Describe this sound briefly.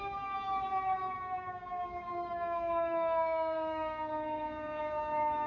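Fire engine siren sounding one long wail that falls slowly and steadily in pitch after a quick climb just before.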